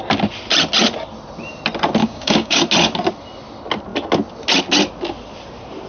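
DeWalt 18V cordless drill run in short bursts, each a fraction of a second, backing out the screws that hold the plastic cover of an electrical enclosure.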